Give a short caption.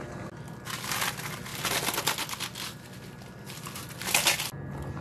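Steady hum of an induction cooktop under a stainless-steel stockpot of soup on the boil, broken several times by short bursts of clatter as vegetables and mushrooms are tipped into the pot.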